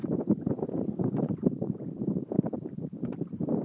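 Wind buffeting the microphone in uneven gusts aboard a slowly trolling fishing boat, with a steady rush of boat and water noise underneath.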